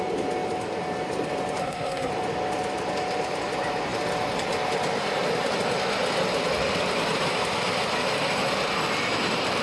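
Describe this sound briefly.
Ride-on miniature electric train running along its small-gauge track.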